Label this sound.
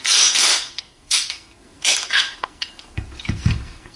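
pistol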